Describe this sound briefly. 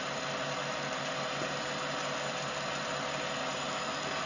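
Okuma lathe running steadily, spinning a steel shaft in its three-jaw chuck, with a steady hum of several tones.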